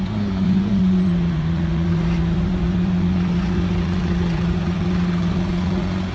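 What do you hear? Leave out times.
Engine of a white Lamborghini supercar running at low revs as it creeps out at walking pace.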